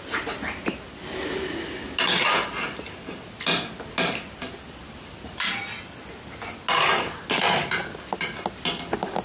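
Steel ladle clinking against a steel kadai and steel serving bowls as curry is dished out: a string of sharp metal clinks, with a quick run of lighter ones near the end.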